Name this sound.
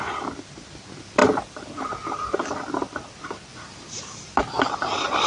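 kitten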